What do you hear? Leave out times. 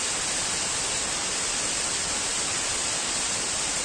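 Safety valves of the Southern Railway West Country class steam locomotive 34007 Wadebridge blowing off: a loud, steady, high hiss of escaping steam that shows the boiler is at full pressure.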